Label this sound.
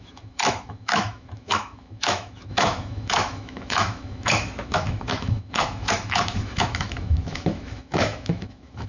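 slime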